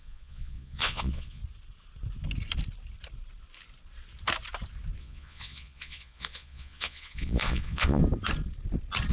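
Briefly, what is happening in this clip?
Dry brushwood snapping and cracking at a small campfire.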